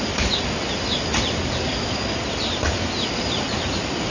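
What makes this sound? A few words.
birds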